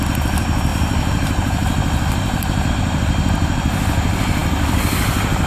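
A motor running with a steady low hum, and a faint click about two and a half seconds in.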